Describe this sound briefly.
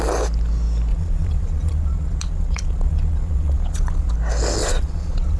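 Close-miked eating of crispy fried crab: bites and chewing.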